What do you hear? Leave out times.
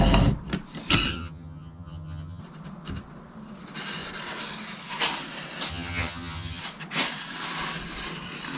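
Marker strokes scratching on an aluminium spar as station lines are drawn against a metal level, in short irregular strokes.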